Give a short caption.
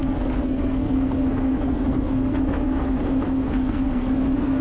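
Jet ski engine running at a steady cruising speed, its drone holding an even pitch, with wind buffeting the microphone and water rushing past the hull.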